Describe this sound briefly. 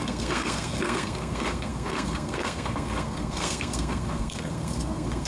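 Chewing a mouthful of dry, honey-flavoured corn cereal with marshmallows, no milk.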